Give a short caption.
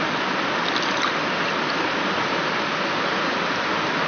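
Steady rush of a fast-flowing river, with a few light clicks and clinks from a glass bottle being handled.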